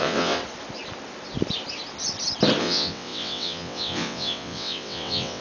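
Small birds twittering: many quick, high chirps from about one and a half seconds in, with a brief rustle about halfway through.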